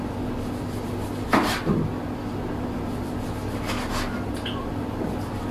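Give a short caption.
A kitchen knife slicing a tomato on a plastic cutting board.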